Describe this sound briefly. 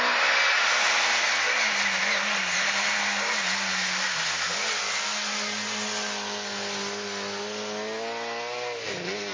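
Rally car engine at high revs, its pitch rising and falling through gear changes and lifts.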